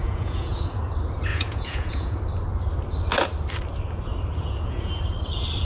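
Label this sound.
air rifle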